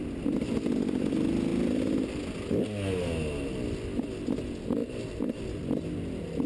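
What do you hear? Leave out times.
KTM 200 EXC's single-cylinder two-stroke engine heard onboard, running at part throttle through slow traffic.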